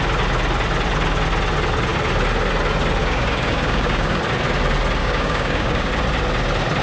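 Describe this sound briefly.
A motorized outrigger boat's engine running steadily underway, a continuous low hum with a hiss of water and air.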